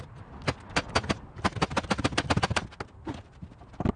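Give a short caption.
Intermittent knocks, clicks and scrapes of the wooden cart's door, parts and hardware being handled and moved.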